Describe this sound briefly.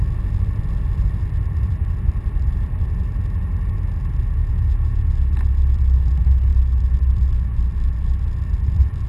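Grumman Tiger's four-cylinder Lycoming engine and propeller droning steadily on landing approach, heard inside the cockpit, with two steady mid-pitched tones over a deep rumble.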